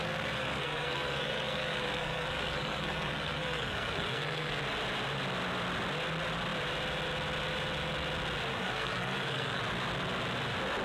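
Small camera drone's motors and propellers whining loudly, heard through its own onboard camera, the pitch sagging and coming back up a few times as the throttle is worked.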